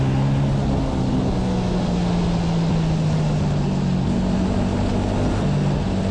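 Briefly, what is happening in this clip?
SA250 racing kart engine running hard through laps, its pitch climbing on the throttle and dropping back again and again as the kart brakes into corners and accelerates out, heard from the driver's seat under a steady rush of wind and road noise.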